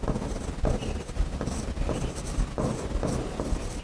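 Pen writing on an interactive smartboard screen: about a dozen faint, irregular taps and short scratches as the strokes are made.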